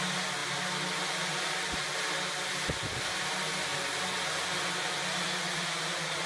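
Dozens of small electric motors and propellers on a homemade person-carrying multicopter running together in a steady whirring drone while it hovers, with a short knock about two and a half seconds in.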